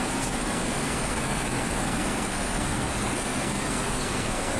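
Steady, even rushing noise with a low hum underneath and no distinct events.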